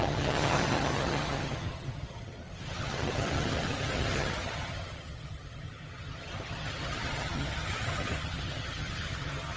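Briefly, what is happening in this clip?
Small waves breaking and washing up a sandy beach.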